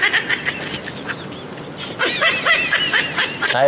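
High-pitched laughter in two bursts: a short one at the start and a longer one from about two seconds in, with a quieter pause between.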